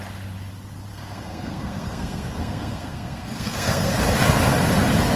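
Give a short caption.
Small waves breaking and washing up a sandy beach.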